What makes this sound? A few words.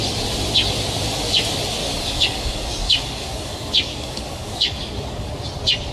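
bird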